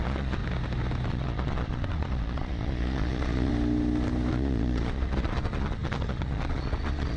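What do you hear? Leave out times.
BMW GS Adventure motorcycle's boxer-twin engine running at road speed under heavy wind noise on the microphone.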